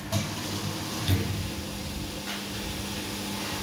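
Automatic 20-litre bottle filling machine running with a steady hum while water pours from its filling nozzle into the bottle. A few short knocks, the loudest about one and a half seconds in.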